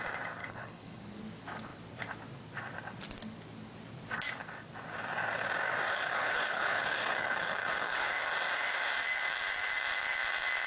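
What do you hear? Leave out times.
A steel ball spinning round inside a glass bowl, driven by the rotating field of a pulse-driven toroidal coil: a steady whirring rattle with a high ringing note.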